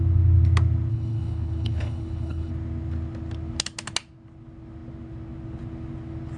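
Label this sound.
multimeter switch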